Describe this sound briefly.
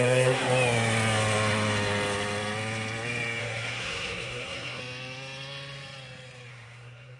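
Homemade buggy's small engine revving up and down as it drives over snow.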